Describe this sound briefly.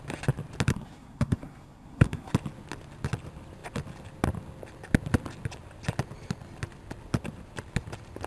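Soccer balls being volleyed against a board wall and bouncing back onto asphalt.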